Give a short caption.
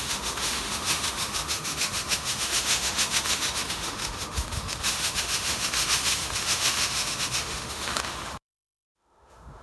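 A steady rushing hiss from the outdoor burner heating a cast iron Dutch oven, running turned down low.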